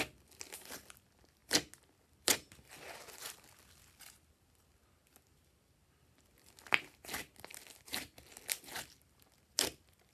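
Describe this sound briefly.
Hands kneading, stretching and folding glossy slime, making irregular sharp pops and crackles as trapped air is squeezed out.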